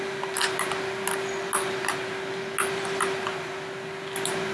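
Computer mouse clicking: about eight sharp clicks at irregular intervals, over a faint steady hum.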